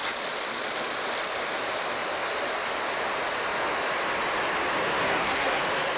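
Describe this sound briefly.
A load of river rock sliding out of a tipping dump truck bed onto a gravel drive.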